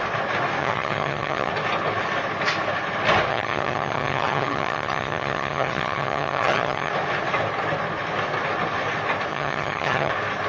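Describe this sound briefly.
Motor-driven bamboo splitting machine running.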